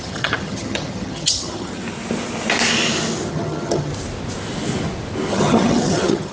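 Sheet of Kami origami paper being handled and folded by hand: a few sharp crackles, then two longer stretches of rustling as the paper is slid and creased, about three seconds in and again near the end.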